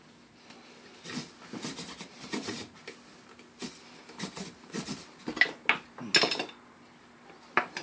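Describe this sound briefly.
Irregular wooden knocking and clattering from a mouth toggle drill.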